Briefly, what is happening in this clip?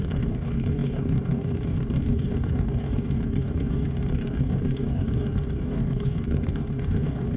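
Boat outboard motor running steadily at an even pitch, holding a constant slow speed as when trolling.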